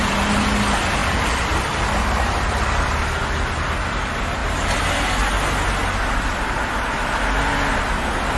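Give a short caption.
City street traffic at an intersection: a continuous low rumble of engines and tyres, with cars passing one after another, each swelling and fading.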